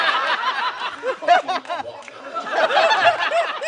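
A large audience laughing together, many voices at once, swelling again about one and a half seconds in and once more near the end.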